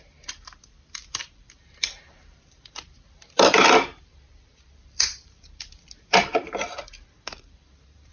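Hands handling a clear plastic stacking container and a pair of scissors: scattered light clicks and taps, with a louder burst of plastic handling noise a little before halfway and a couple more later.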